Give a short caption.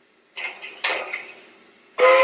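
SoundTraxx Tsunami2 sound decoder in a Bachmann Shay playing through the locomotive's speaker: a few short bursts.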